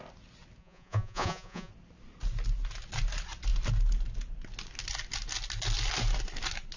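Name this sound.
card packaging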